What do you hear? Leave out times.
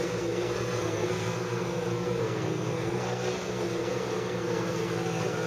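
Two ATV engines running at high revs under heavy load as the quads plow through a deep mud pit, their pitch wavering up and down as the tyres dig and spin.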